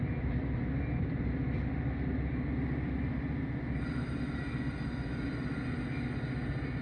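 Metra diesel commuter train standing at the platform, its engines and onboard equipment giving a steady low rumble. A faint hiss comes in about three and a half seconds in.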